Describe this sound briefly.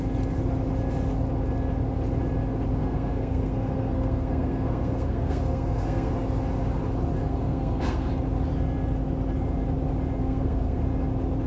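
Scania L94UB city bus running at a steady speed: a constant diesel engine drone with the steady whine of its loud ZF automatic gearbox. A few light clicks or rattles come through now and then.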